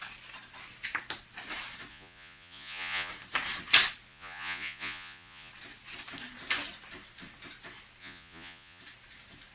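Paper pages of a picture book being handled and turned, with several short rustles, the loudest about three and a half seconds in.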